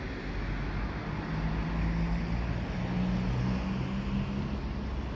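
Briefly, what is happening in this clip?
Road traffic: a car passing close by.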